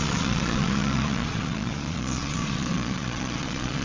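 Steady road traffic noise from passing vehicles: a continuous low rumble of engines.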